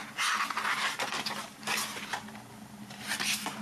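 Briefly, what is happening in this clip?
Paper pages of a softcover photo book being turned by hand: a series of short, soft paper rustles and flaps at irregular intervals.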